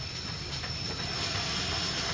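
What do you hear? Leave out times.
A GWR 4200 class 2-8-0 tank locomotive and its coaches run past close by, getting louder as they near.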